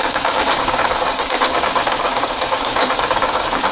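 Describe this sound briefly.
Homemade open-reel VHS tape cleaner, built from a VCR, running: its motor and reels whir with a fast, even ticking as the VHS tape winds through under tension.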